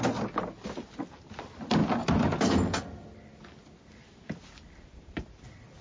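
Clanking and scraping of metal parts being handled on an Allis-Chalmers HD21 dozer: a quick run of knocks and a scrape, loudest about two to three seconds in, then two single clicks.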